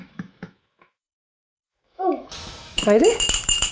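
Small metal baking tins clinking against each other and the worktop, with thin metallic ringing that lingers between the clinks. The clinking starts after a stretch of silence, about two and a half seconds in.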